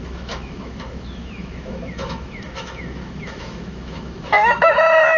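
A rooster crowing near the end: a short first note, then one long held call, loud over the faint clicks and short chirps before it.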